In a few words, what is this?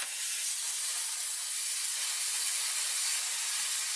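plasma cutter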